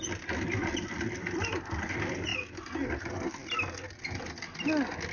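Hand-cranked metal grain mill grinding dried corn kernels into chicken feed: a steady grinding with many small crackles as the kernels are crushed.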